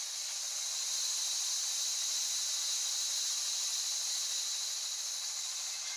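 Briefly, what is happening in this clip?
Sawmill band saw running and cutting through a timber, a loud steady high hiss.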